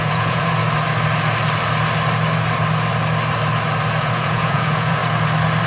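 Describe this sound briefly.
John Deere combine harvester working a barley field: a steady machine drone from its engine and threshing gear, growing slowly louder as it comes closer.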